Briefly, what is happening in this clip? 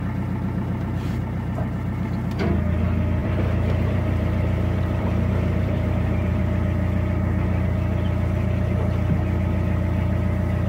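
Narrowboat's diesel engine running steadily at cruising revs.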